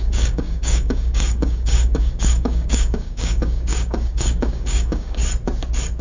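Rubber inflation bulb of a blood pressure monitor being squeezed by hand about twice a second, each squeeze a short hiss of air, pumping up the arm cuff.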